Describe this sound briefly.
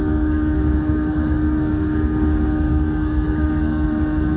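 Steady in-flight drone of an Airbus A320-211 with its CFM56-5A1 turbofan engines and airflow, heard inside the cabin at a window seat beside the engine. A low rumble carries several steady humming tones throughout.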